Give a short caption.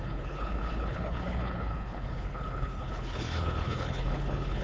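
The 240 hp Cummins diesel engine of a 2006 JCB 722 articulated dump truck idles.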